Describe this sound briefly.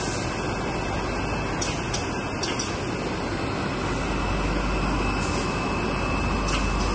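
Paper coffee filter bag making machine running at production speed: a steady dense mechanical clatter with a faint constant high whine and scattered short clicks.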